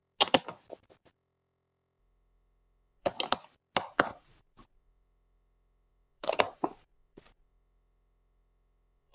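Hard plastic Duplo track pieces being set down and pressed onto a Duplo baseplate: four short clusters of sharp plastic clacks, a few seconds apart.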